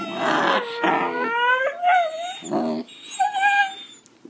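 A young dog howls and whines in answer to a "speak" command: several drawn-out calls that slide up and down in pitch over about four seconds, with no clear bark among them.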